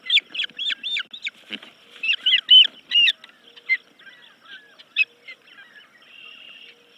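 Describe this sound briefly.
Adult ospreys calling at the nest.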